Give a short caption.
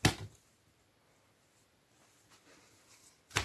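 Short, sharp snaps of seams and stitching giving way as a stuffed plush horse is pulled apart by hand: three in quick succession.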